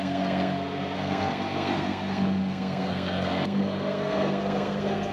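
Wheat thresher running steadily at working speed, a loud even machine drone with a low hum, as threshed grain pours out of its outlet.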